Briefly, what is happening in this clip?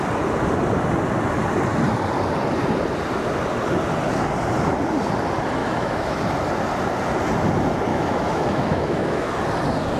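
Small sea waves breaking right at the waterline and washing up over sand and shell grit: a steady rush of surf.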